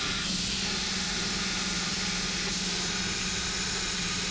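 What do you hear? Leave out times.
Plasma cutter cutting steel plate: a steady hiss from the torch's arc and air stream over a steady hum, in several separate passes that start and stop abruptly.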